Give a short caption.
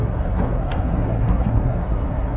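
Wind and rolling noise from a moving Trek Farley 9.6 fat-tyre bike: a steady rush with a low hum, and a few faint ticks.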